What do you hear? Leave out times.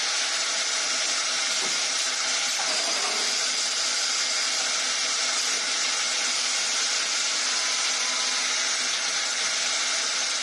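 Automatic wood chamfering and tenoning machine running, its spindle motors and cutters making a loud, steady whine and hiss.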